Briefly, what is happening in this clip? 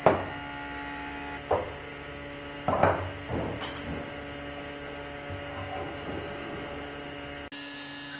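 Steady electrical hum, with a few light knocks and taps of small wooden blocks being handled and pressed together.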